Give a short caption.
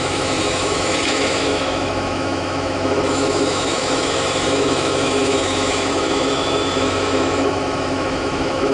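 Wood lathe running with a steady motor hum while a spindle gouge cuts a bead in the spinning wood blank.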